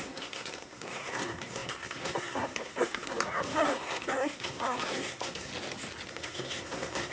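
Newborn retriever puppies nursing at their mother: a stream of small wet suckling clicks and smacks, with a few short high squeaks about two and a half and four and a half seconds in.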